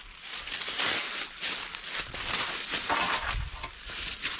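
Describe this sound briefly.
Dry leaf litter and brush crunching and crackling irregularly, many small crackles and rustles with no engine running.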